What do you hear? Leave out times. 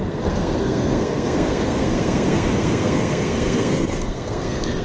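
Surf washing on a sandy beach with wind buffeting the microphone: a steady rushing noise with no distinct strokes.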